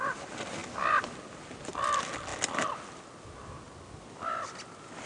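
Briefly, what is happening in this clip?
A crow-like bird cawing: a string of about seven short, harsh calls at uneven intervals.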